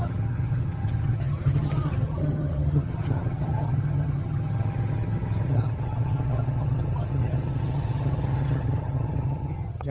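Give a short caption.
Small motorcycle engine idling steadily, with people's voices over it.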